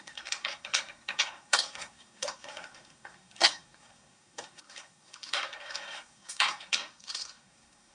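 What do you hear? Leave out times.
Flat white chocolate wafers clinking against a small glass cup and spilling onto a tabletop, in a run of quick light clicks and clatters, with plastic crinkling.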